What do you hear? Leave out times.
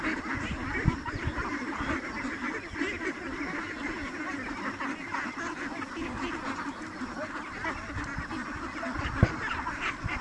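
A large flock of domestic ducks quacking all at once, a dense, continuous chatter of overlapping calls as the birds are driven along on foot.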